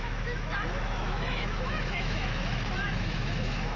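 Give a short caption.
Outdoor crowd voices over a steady low hum.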